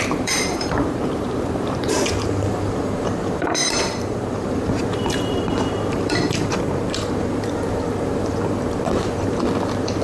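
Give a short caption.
Close-up eating sounds of rice and curry eaten by hand: wet chewing and lip smacks, with fingers squishing and mixing rice on a steel plate. Irregular sharp clicks and clinks run through it.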